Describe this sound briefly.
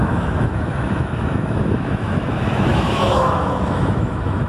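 Wind buffeting the microphone of a camera riding along on a moving bicycle.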